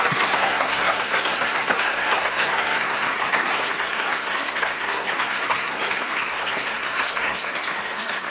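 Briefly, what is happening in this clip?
Audience applauding.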